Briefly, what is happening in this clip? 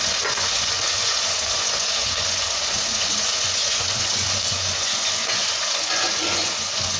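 Chopped onion, garlic, ginger and green chillies sizzling steadily in hot oil in a pressure cooker, with scattered sharp crackles and pops.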